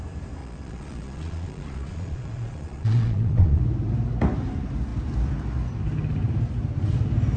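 A motor running with a low, steady hum and rumble that grows louder about three seconds in, with a sharp click about a second later.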